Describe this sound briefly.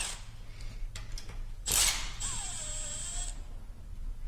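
Cordless drill-driver backing bolts out of the bracket on an Allison 1000 transmission's valve body: short bursts of the motor.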